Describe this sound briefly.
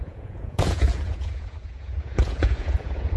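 Daytime fireworks shells bursting in the sky.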